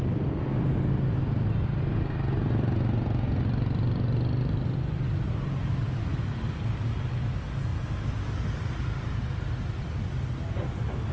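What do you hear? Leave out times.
Riding a motorbike through city traffic, heard from the rider's seat: a loud, steady low rumble of engine and road noise.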